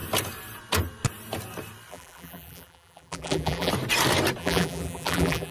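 Toy RC rock crawler driving over dirt and loose stones: its small electric motor runs in spurts while the wheels and chassis knock and clatter. The knocks are scattered and sharp, with a lull a little before halfway and a denser run of clatter after it.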